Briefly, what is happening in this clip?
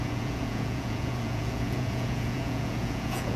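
Steady low mechanical hum of commercial kitchen equipment running.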